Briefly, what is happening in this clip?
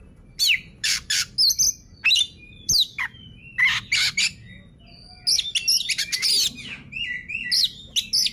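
Oriental magpie-robin (kacer) singing loudly.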